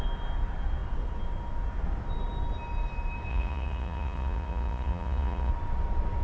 Ostrava-Mariánské Hory a Hulváky, Česká republika - Oni si hrajou
On the cargo station with a friend, but alone in a mysterious place.